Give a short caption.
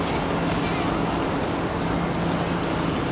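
A steady low mechanical hum, holding two low tones, over a rushing background noise.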